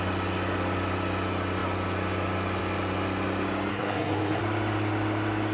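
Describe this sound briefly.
Case IH 1255XL tractor's diesel engine running steadily while driving a PTO dynamometer.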